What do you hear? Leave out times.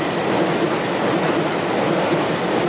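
Long JR Freight container train rolling across a steel girder railway bridge: a loud, steady rumble of wheels on rail.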